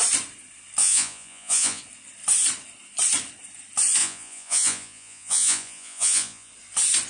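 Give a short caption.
Semi-automatic desktop screw capper for trigger spray pump caps running.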